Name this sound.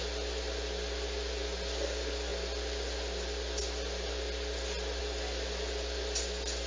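room hum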